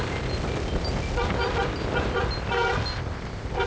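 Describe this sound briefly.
Vehicle horn sounding in many short toots, in quick runs of several, over a steady low road and engine rumble.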